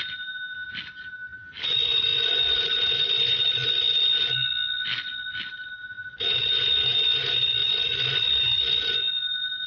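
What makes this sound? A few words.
bell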